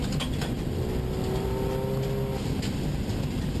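Subaru STI rally car's engine running hard at around 80 mph, heard from inside the cabin, with loud steady road and gravel noise from the tyres on a dirt road.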